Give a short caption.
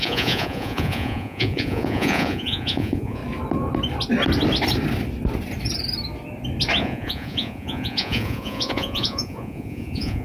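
A mixed flock of small finches (European goldfinches, siskins and greenfinches) chirping and twittering in short scattered calls, with wing flutters as birds fly between perches.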